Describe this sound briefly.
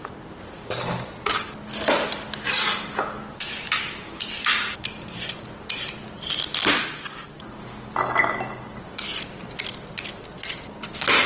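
Chef's knife chopping vegetables on a cutting board.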